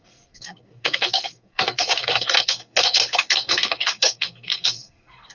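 Typing on a computer keyboard: a quick run of keystrokes that starts about half a second in and stops about a second before the end.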